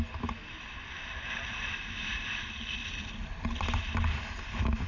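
Wind noise on the microphone of a paraglider in flight: a steady rush of air with irregular low buffeting thumps, bunching together near the end.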